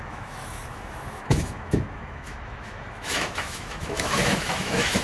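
Items being handled and shifted inside a storage unit: two sharp knocks about half a second apart, then a few seconds of rustling and scraping.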